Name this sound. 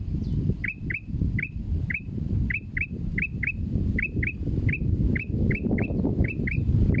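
bulbul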